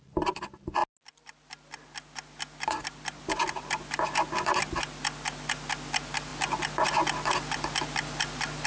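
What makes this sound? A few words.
timer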